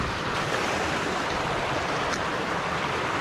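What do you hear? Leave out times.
Steady rush of water running over rocky river rapids.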